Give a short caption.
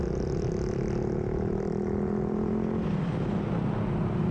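Motorcycle engine running while riding through traffic, its pitch rising and falling as the speed changes, under a steady rushing noise.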